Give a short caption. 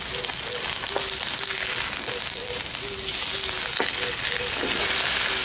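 Thick bone-in steak frying on a hot griddle pan, a steady sizzle that starts loud the moment the meat is laid down. A few sharp knocks break through.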